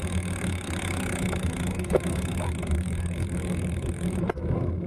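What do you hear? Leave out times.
Wind noise from riding a road bike, rushing over an action camera's microphone as a loud, steady rumble.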